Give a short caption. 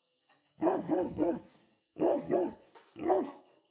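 Large mastiff-type guard dog barking deeply in short runs of one to three barks, about eleven in all.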